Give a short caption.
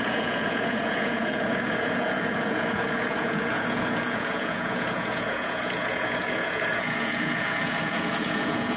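HO scale model diesel switcher locomotive running along the track with a steady engine-like hum.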